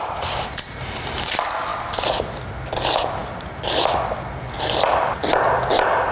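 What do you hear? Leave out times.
Chef's knife cutting yellow onions on a bamboo cutting board.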